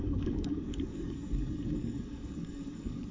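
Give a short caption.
Muffled underwater sound heard through a camera's waterproof housing: a steady low rush with gurgling swells from a scuba diver's regulator exhaust bubbles.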